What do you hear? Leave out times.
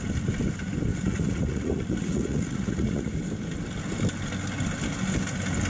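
Kubota DC-70 PLUS combine harvester's diesel engine running steadily while it cuts and threshes rice.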